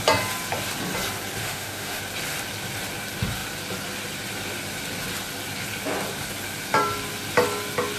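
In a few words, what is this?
sautéing food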